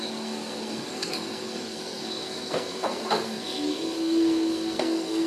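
Porcelain tea cup and its lid being handled: a few light clinks and knocks a little past the middle, and another near the end, over a steady hum.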